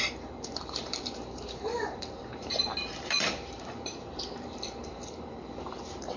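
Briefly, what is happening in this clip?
Metal spoons and forks clinking and scraping against ceramic dinner plates while eating, in scattered sharp clicks.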